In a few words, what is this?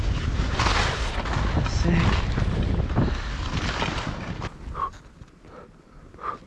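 skiing wind noise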